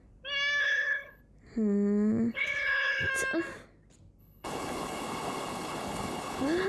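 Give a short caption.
Cat meowing over and over, some calls short and some drawn out and wavering.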